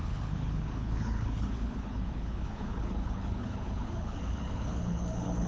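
Steady street traffic noise: a constant low rumble of vehicle engines with no break, and a faint high-pitched whine near the end.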